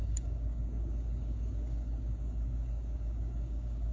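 A steady low rumble in the background, with one faint light click about half a second in.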